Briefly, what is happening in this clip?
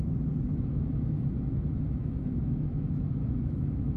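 Steady low rumble of an Airbus A330neo airliner in flight, engine and airflow noise as heard inside the cabin, even and unchanging.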